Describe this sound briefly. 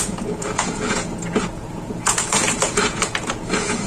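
Lorenz Crunchips potato chips crunching as they are bitten and chewed.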